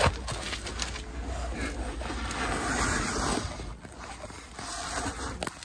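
Uneven rustling and scraping of clothing and gear rubbing against rock as a hiker squeezes through a narrow rock passage, with a few small knocks. It eases briefly about two-thirds of the way through.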